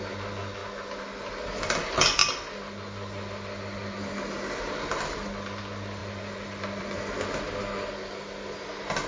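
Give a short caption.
Electric hand mixer running, its beaters churning a thick mixture in a stainless steel bowl, with the motor hum dropping out briefly now and then.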